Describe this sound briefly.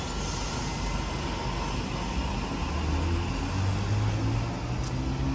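Sydney Trains Waratah electric train at the platform.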